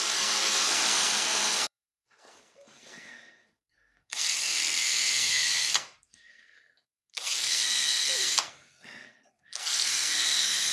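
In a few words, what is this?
drill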